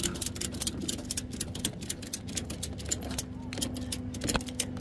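Ratchet strap being cranked tight over a tractor's wheel on a tow truck's flatbed: a run of quick metallic clicks, over a steady low hum.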